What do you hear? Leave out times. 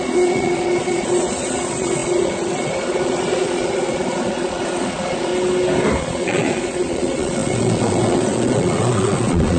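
Automatic rollover car wash running: the gantry's motors and rotating brushes whir steadily over the car with a constant hum and a high hiss.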